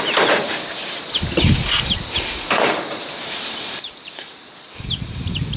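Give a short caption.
Young chicks peeping in short, high, falling chirps, with brief rustling of pine shavings and the wire dog crate as a hand reaches in among them.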